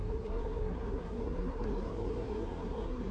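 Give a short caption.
Steady road noise of a car driving on wet pavement in the rain, heard inside the cabin.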